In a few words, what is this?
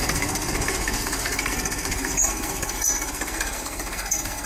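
tractor engine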